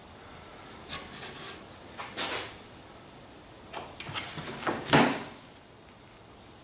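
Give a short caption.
A sheet of half-inch birch plywood being set down and positioned on a table saw's top: a string of light wooden knocks and scrapes.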